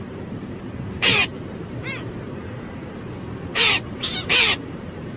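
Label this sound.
crow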